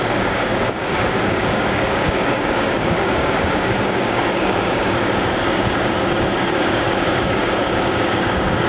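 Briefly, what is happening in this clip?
Toyota Land Cruiser engine idling with its air-conditioning compressor engaged during a refrigerant recharge: a loud, steady mechanical running noise.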